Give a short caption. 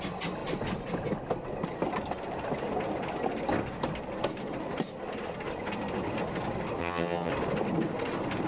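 Steam locomotive shunting.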